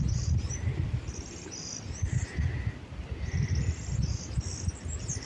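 Crickets chirping in short, high, pulsed trills that repeat about once a second, with faint irregular low thumps underneath.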